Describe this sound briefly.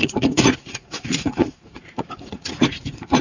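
Screwdriver scraping and prying at a scrapped electric motor's winding: faint, irregular scratches and small metal clicks.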